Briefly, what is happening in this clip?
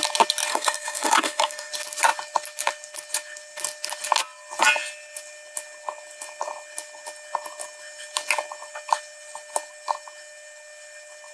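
Hands handling a small circuit board fitted with through-hole LEDs, the thin metal LED leads clicking, scraping and rattling.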